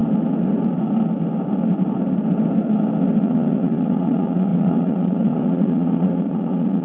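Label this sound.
drone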